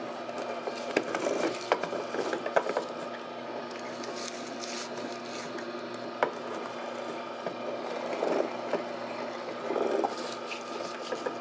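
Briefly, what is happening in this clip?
Tribest Greenstar Elite twin-gear slow juicer running with a steady low hum, its gears crushing spinach leaves with irregular crackles and rubbing, rasping scrapes.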